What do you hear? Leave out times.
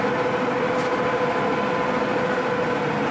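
American Pacemaker engine lathe running under power, its 18-inch four-jaw chuck spinning.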